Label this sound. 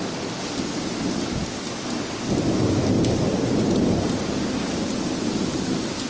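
rainstorm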